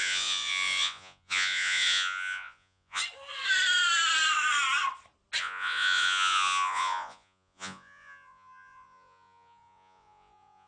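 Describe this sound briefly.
Domestic cat caterwauling at a dog: a few short cries.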